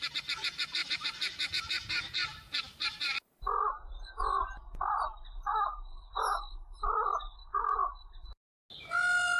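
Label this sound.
guineafowl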